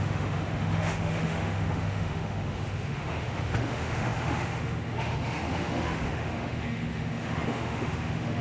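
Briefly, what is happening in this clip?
Small sea waves lapping and washing onto a sandy beach by rocks, with wind buffeting the microphone. A low steady hum runs underneath.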